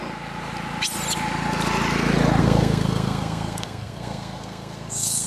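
A motorbike passing on the road: its engine grows louder, peaks about halfway through, then fades away. A short high-pitched sound follows near the end.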